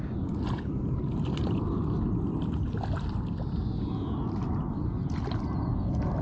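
Water sloshing and splashing as a small tench is drawn into a landing net at the pond's surface, with scattered sharp clicks over a steady low rumble.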